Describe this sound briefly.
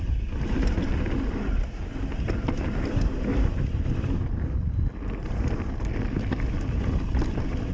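Mountain bike riding fast down a dirt trail: wind buffeting the microphone, tyres rumbling over the ground and the bike rattling over bumps.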